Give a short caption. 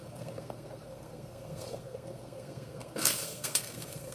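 Pot of chicken broth simmering with a steady low bubbling.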